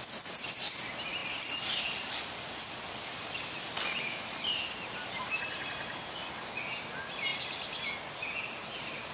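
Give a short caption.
Birds chirping and calling.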